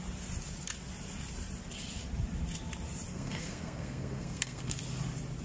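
Hands crumbling gritty sand-cement clumps and letting them fall back into a plastic tub: soft crunching and pattering with a few sharp clicks, over a low steady hum.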